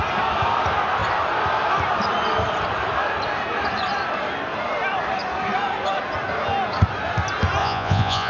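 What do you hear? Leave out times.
Basketball dribbled on a hardwood court, short knocks under the steady din of a large arena crowd's voices.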